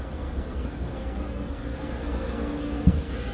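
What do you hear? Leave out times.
Steady low rumble of vehicles heard from inside a stopped car.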